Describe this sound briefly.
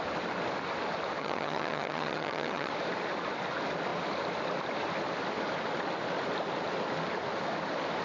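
Loud, steady rush of flowing water, unchanging throughout.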